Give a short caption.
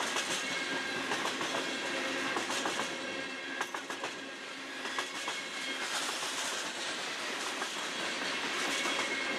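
Freight train of steel coal hopper cars rolling past: a steady rumble of wheels on rail with rapid clicking over the joints, and thin high wheel squeals that come and go.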